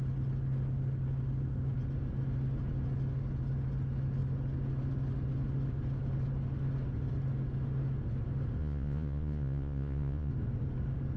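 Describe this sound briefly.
Steady drone of a 311D diesel locomotive heard from inside the driver's cab: a constant low hum that holds the same pitch throughout.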